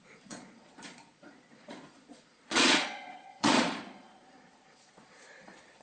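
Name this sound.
oven door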